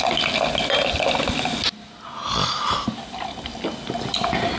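Sparkling plum and white grape juice pouring from a bottle into a stemless wine glass, fizzing and crackling with small clinks; it cuts off abruptly about two seconds in. Fainter sipping through plastic straws follows.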